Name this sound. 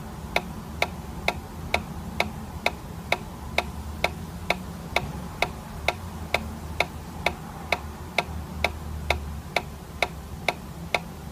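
solar dancing toy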